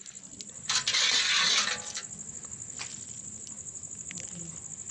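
Crickets chirping in a steady, fast-pulsing trill. About a second in, a loud rustling, crunching handling noise lasts about a second, followed by a few faint clicks.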